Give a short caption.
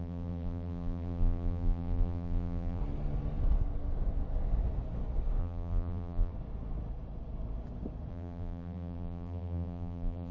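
Motorcycle being ridden, with wind rumble on the microphone.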